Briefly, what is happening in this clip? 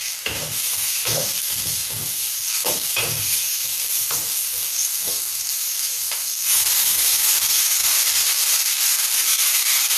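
Wooden spatula scraping and knocking in a hot wok as shallots, dried mushrooms and shredded carrot are stir-fried.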